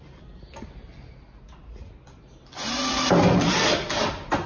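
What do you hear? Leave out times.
Knocks and clatter of an MDF drawer box and its metal telescopic slide being handled and fitted.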